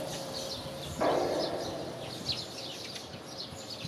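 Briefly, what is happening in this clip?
Small birds chirping throughout.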